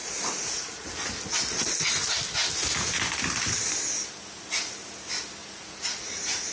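A small, wet dog panting hard, with scuffling and soft knocks as it rubs itself dry and scampers about.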